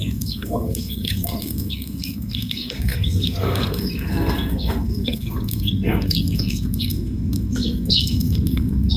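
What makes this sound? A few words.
goldfinch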